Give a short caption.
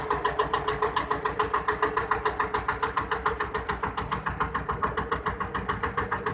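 Small boat's engine running steadily under way, a fast, even putter that holds the same pitch throughout.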